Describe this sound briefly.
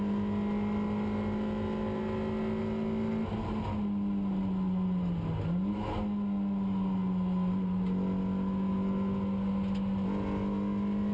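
Toyota MR2 race car heard from inside the cabin at speed on track: the four-cylinder engine running hard at high revs.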